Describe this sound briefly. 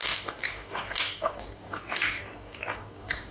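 Close-miked chewing and biting of a man eating spicy chicken curry and rice by hand, pulling meat off the bone, with many irregular sharp mouth clicks.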